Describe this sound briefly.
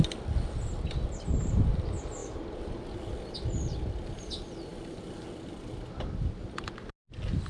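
Wind noise on the microphone and road rumble from a bicycle being ridden.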